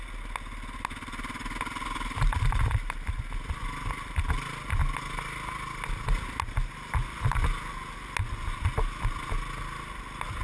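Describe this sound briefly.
Dirt bike engine running steadily while riding a rough trail, with frequent low thumps and knocks as the bike and camera bounce over the ground.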